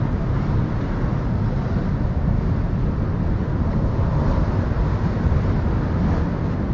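Wind buffeting the microphone in a steady low rumble, over the wash of ocean surf on the rocky shore.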